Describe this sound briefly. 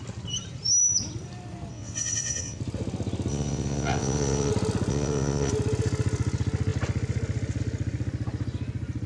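A small engine running, with a rapid even pulse.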